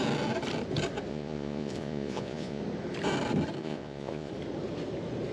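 Magnet-fishing rope being hauled in hand over hand, the rope swishing through gloved hands in a few pulls, with a short low sound about three and a half seconds in.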